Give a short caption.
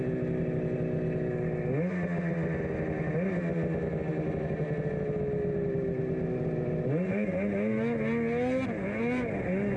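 Ski-Doo 600RS race snowmobile's 600 cc two-stroke engine with an MBRP race can exhaust, ridden hard. Its pitch climbs as it pulls away.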